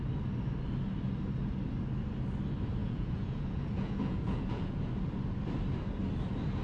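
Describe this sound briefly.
New York City subway train running through the tunnel, heard from inside the car: a steady rumble of wheels on rail with a low hum underneath and an occasional faint click.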